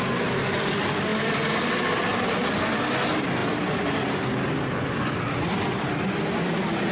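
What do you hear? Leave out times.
A pack of midget race cars running flat out around an indoor dirt oval. Several engines drone loudly at once, with no break.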